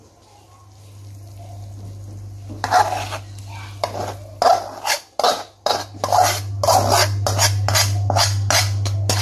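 A metal spoon scraping and knocking against a metal pan as thick fried spice paste is scraped out of it into a pot of broth. About two and a half seconds in, a quick run of a dozen or so sharp scrapes and clinks starts and goes on for some six seconds.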